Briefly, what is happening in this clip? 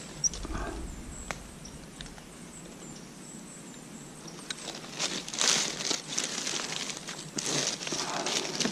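Footsteps rustling and crackling through dry fallen leaves.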